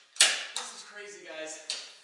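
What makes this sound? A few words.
slide hammer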